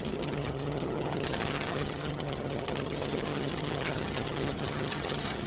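Raindrops striking the windshield and roof of a moving car as many separate ticks, over steady road and engine noise inside the cabin.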